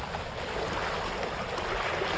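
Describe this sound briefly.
Water rushing and splashing along the hull of a small sailboat under way, with wind buffeting the microphone in a steady low rumble.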